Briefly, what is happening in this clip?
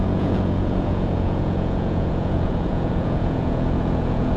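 CFMoto Papio XO-1 minibike's single-cylinder engine running while riding at steady road speed, its note rising and falling a little with the throttle over a continuous rush of wind and road noise.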